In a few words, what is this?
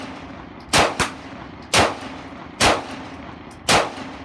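pistol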